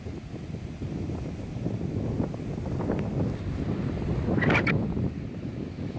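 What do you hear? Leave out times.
Wind buffeting the microphone over the wash of small breaking surf.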